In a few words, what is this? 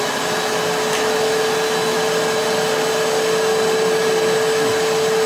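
vacuum motor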